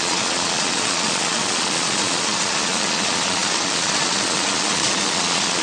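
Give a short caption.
Steady, even hiss of aquarium aeration and filtration: water and air bubbling through the fish tanks, with a low steady hum underneath.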